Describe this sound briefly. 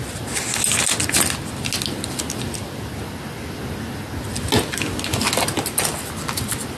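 Small zip-lock plastic bag crinkling as it is handled and opened, with light clicks of the small metal pocket clip and screw inside it. The crackling comes in several bouts.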